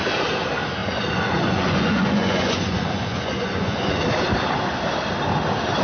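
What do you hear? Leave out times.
Container freight train wagons rolling past close by: a loud, steady rumble and clatter of steel wheels on the rails.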